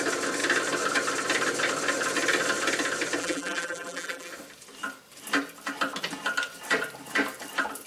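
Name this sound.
drill press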